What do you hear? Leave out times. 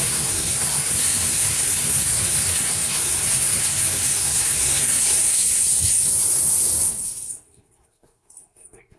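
Water spraying from a handheld shower head onto a crumpled plastic bag: a steady hiss of spray pattering on the plastic.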